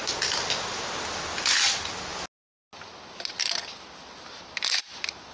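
Sharp metallic clicks and clacks of a Hawk Smartreloader 229 pump-action 12-gauge shotgun being handled and its pump forend worked. The loudest clack comes about one and a half seconds in and a quick double clack about four and a half seconds in, over a steady hiss.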